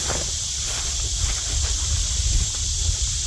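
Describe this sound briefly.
Soft rustling of cut grass as it is spread and patted down by gloved hands into a bed, over a steady high-pitched hiss in the background.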